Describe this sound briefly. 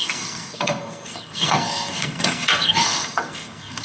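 Metal tool clinks, knocks and scrapes as a wrench works the hydraulic hose fittings on a tractor's rear valve block, loosening a leaking, cracked front-loader hose.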